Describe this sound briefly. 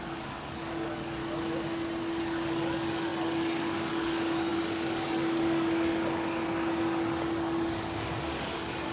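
City street ambience.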